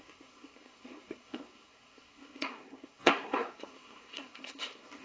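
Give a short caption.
Small scratching and clicking sounds of hand work on wood veneer: a craft knife nibbling at the edge of the old veneer and a pencil tracing around a masking-tape patch.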